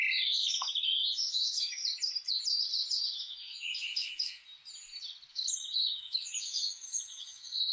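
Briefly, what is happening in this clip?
Dawn-chorus-style birdsong: many songbirds singing and chirping at once in dense, overlapping high trills and calls.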